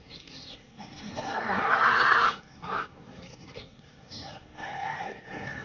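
Desi (native village-breed) rooster crowing once, a long call that swells and cuts off abruptly about two and a half seconds in, followed by fainter bird calls.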